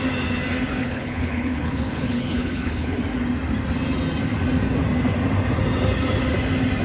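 Double-stack intermodal freight train's well cars rolling past close by: a continuous wheel-and-rail rumble with a steady low hum running through it.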